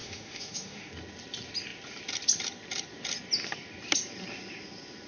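Giant otter chewing an armored catfish (acari): faint wet crunches and clicks scattered throughout, with one sharper crack about four seconds in. Brief high chirps come and go.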